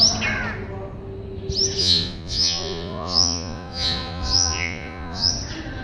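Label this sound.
birds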